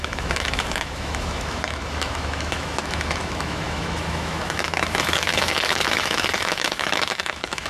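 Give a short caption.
Heavy typhoon rain falling through a forest canopy, a steady hiss with many close drops tapping sharply.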